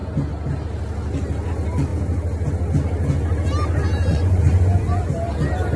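Low, steady engine rumble of a vehicle running at low revs, swelling a little louder about two thirds of the way through, with crowd chatter over it.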